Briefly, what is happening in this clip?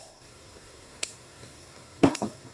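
Scissors cutting through spiny lobster shells: a scatter of sharp, irregular snaps and cracks.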